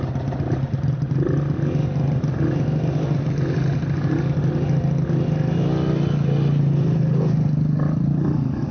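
Trail motorcycle engines running at low revs under load on a steep dirt climb, the revs rising and falling, with a rise about five and a half seconds in.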